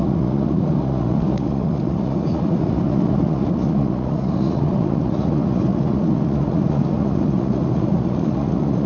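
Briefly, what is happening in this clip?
Steady cabin noise of a Boeing 737 in descent, heard from inside the cabin over the wing: an even, dense low rush of engine and airflow, with the speed brakes raised on the wing.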